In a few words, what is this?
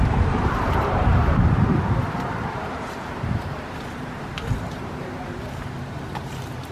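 wind noise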